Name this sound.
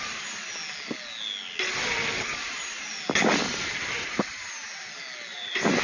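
miter saw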